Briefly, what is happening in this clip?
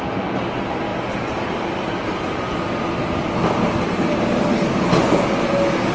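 Electric passenger train running along the track toward the listener.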